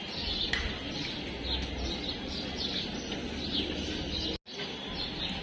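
Birds chirping in short, repeated falling calls over steady street background noise, with a brief dropout to silence about four and a half seconds in.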